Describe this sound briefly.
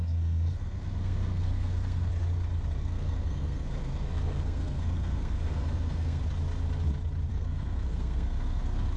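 Nissan Diesel PF6TB engine of a Tadano GT550E truck crane, heard from inside the cab as the crane is driven along the road: a loud, steady low diesel drone whose note shifts a few times.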